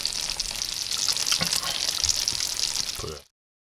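Injected chicken drumsticks sizzling and crackling in a frying pan, bubbling in the watery liquid the meat has released. The sizzle stops abruptly near the end.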